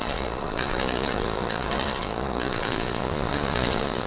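Kayak paddling machine running under steady strokes, its mechanism giving a continuous mechanical whir with a faint pulse about once a second as the strokes alternate side to side.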